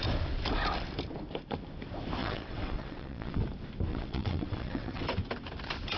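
Water slapping against a bass boat's hull and wind on the microphone, with scattered knocks and clicks from footsteps and gear on the deck.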